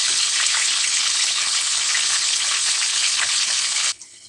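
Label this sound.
frying steak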